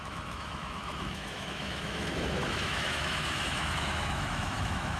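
Dual-rear-wheel pickup truck running close by, a steady rumbling noise that grows louder about two seconds in.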